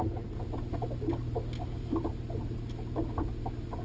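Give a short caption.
Outboard motor running steadily at slow trolling speed, a constant low hum, with small waves slapping irregularly against the boat's hull.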